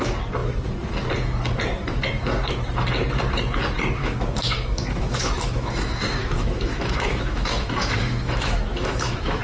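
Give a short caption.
Close-up biting and chewing of crisp-crusted pan-fried stuffed flatbread: irregular crunches and wet mouth clicks over a low steady hum.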